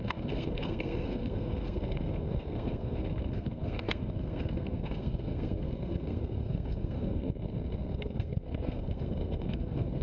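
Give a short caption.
Alpine coaster sled rolling fast down its tubular steel track, with a steady rumble of its wheels on the rail mixed with wind on the microphone.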